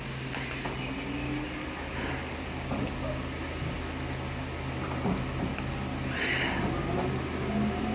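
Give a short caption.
Office colour laser multifunction copier running a single full-colour copy: a steady machine hum that grows gradually louder, with a few clicks along the way, as the sheet is fed through and printed.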